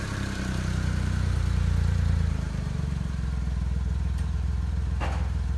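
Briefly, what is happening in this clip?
1992 Mitsubishi Minicab kei truck's small three-cylinder engine idling steadily.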